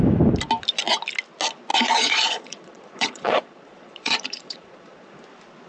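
Wind buffeting the microphone for about a second, then a run of sharp clicks and crinkles lasting about four seconds.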